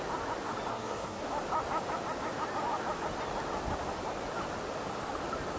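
A distant flock of birds calling, many short overlapping calls over steady background noise, thinning out about halfway through.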